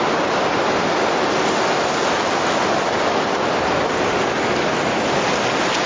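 Steady, even rushing noise with no tones, much like surf; a little more hiss creeps in near the end.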